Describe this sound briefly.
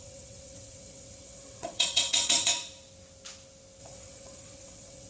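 Small stainless steel cup clanking against a steel mixing bowl while spices are tipped in.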